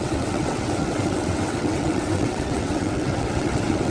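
Steady, heavy rush of water from an electric pump station's outlet pipe, gushing into a canal and churning, with a steady hum underneath.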